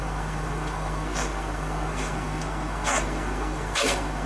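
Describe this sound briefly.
A hand patting a cat's rump.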